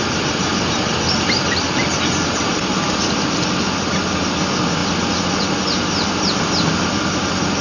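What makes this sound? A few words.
ambient noise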